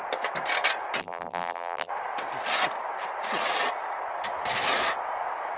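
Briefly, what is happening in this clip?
Snow shovel scraping packed snow and ice off a road surface.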